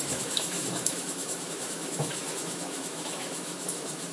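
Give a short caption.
Marker scratching back and forth on paper as an area is coloured in, with a few light knocks now and then.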